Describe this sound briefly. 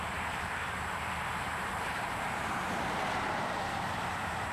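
Car driving: steady engine and road noise.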